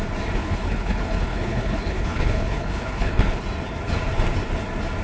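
Steady low rumble of road traffic and the car's own engine, heard from inside a car creeping forward in a queue.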